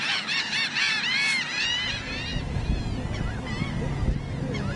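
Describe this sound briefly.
A large flock of laughing gulls calling over one another in a dense, continuous chorus of short arched notes.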